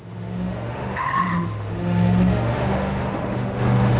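Car engine running, fading in at the start, with a brief tire squeal a little over a second in.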